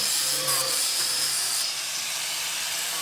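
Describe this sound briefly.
Angle grinder with a flap disc grinding rust and old paint off the steel of a car's rear wheel arch. The motor runs steadily with a high whine.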